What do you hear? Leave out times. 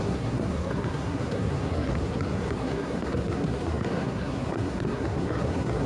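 Heavy rain pouring down on waterlogged ground and standing water, a dense, steady patter of drops with no let-up.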